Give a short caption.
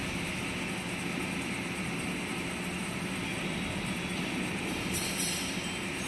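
Metal lathe running steadily with a low hum, spinning a split bushing in its three-jaw chuck.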